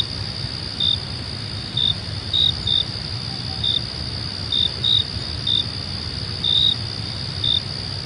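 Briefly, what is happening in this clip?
Field crickets: a steady high trill from the chorus.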